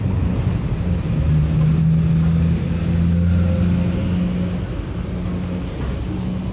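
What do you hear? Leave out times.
Street traffic, with a motor vehicle's engine running close by.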